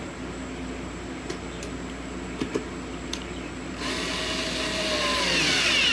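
Ryobi cordless drill/driver running on a screw in a steel mounting bracket, starting about three and a half seconds in, its pitch falling and its sound getting louder as it works. Before that, a few light clicks of parts being handled.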